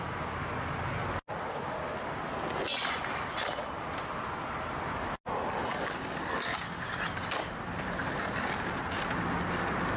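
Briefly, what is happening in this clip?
Skateboard wheels rolling on asphalt, broken by sharp clacks of the tail popping and the board landing, and the trucks grinding a round steel flat bar, over a series of attempts.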